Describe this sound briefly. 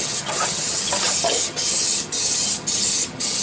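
Duplicolor aerosol spray can hissing in long bursts as clear coat is sprayed, one burst per pass along the panel.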